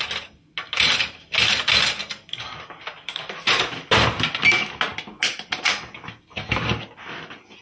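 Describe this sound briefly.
A run of irregular knocks, clatters and thuds.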